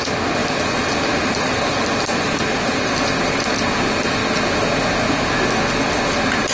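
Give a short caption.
Lock picks working inside the keyway of a cross-key (cruciform) padlock: scattered small metallic clicks and ticks at irregular intervals over a steady hiss.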